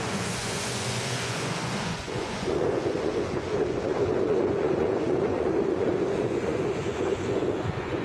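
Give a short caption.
Airbus A330-300 jet engines on final approach passing low overhead.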